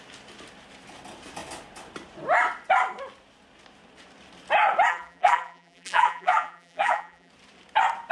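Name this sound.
dog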